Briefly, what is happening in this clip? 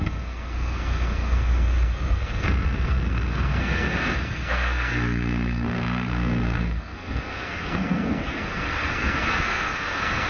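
Aircraft engine and rushing wind in a small jump plane's cabin with the door open.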